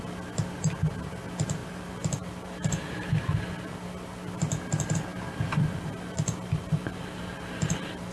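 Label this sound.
computer mouse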